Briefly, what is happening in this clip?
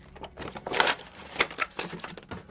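Trading-card boxes being handled and set down on a table: scattered rustling and crinkling, with light knocks of cardboard on the tabletop.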